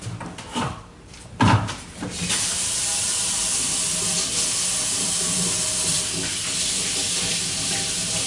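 Kitchen sink tap turned on and running steadily, the water splashing into the sink as hands are washed under it. The water starts about two and a half seconds in, after a few light knocks and one sharper knock.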